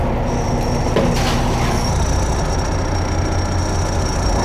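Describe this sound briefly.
Fishing boat's engine running steadily with a low hum.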